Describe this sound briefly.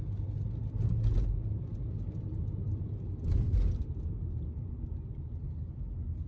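Car cabin noise while driving on a winding road: a steady low rumble of engine and tyres, with a few short knocks along the way.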